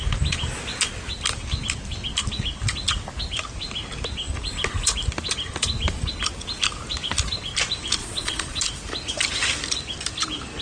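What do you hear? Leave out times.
Rapid, high chirping in long pulsing runs, over many short clicks and crackles scattered throughout.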